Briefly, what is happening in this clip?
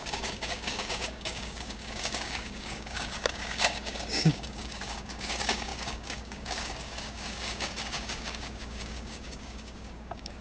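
Steady crinkling and crumpling of wrapping being handled.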